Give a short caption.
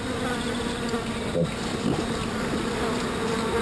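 Steady low buzzing of flies, with several short piglet grunts and straw rustles scattered through it.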